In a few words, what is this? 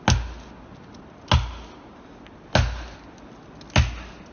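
axe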